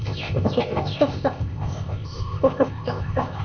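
Domestic hens clucking in two short runs of calls, with a few high falling chirps among the first run.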